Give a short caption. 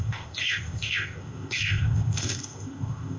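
Pet budgerigars giving short, sharp chirps and squawks at irregular intervals, a few of the calls with a quick warble.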